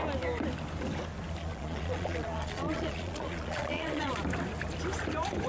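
A canoe being pushed off from shore and paddled, with one sharp knock about half a second in, over faint voices in the distance.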